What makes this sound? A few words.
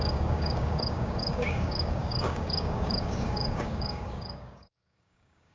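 cricket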